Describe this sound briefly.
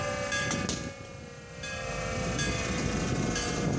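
An antique fire engine's mechanical siren winding down, its wail falling slowly in pitch over the rumble of the engine.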